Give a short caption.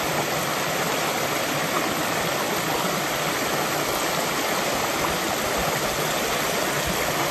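Shallow rocky stream running over small cascades: a steady, even wash of water.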